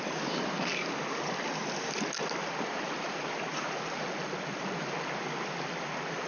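Creek water running steadily, with one sharp click a little over two seconds in.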